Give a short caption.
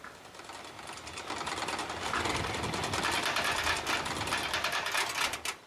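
Wooden garden windmill spinning fast and clattering rapidly.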